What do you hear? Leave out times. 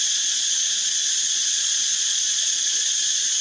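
Steady chorus of insects, a continuous high-pitched drone.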